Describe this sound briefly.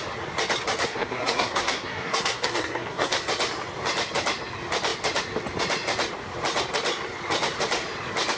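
An express train, a WAP-4 electric locomotive hauling ICF passenger coaches, passing close by at speed: a loud rumble of wheels on rail with a steady, rhythmic clickety-clack.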